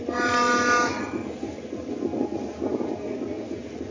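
A single horn blast about a second long near the start: one steady note with many overtones. Continuous crowd noise runs underneath.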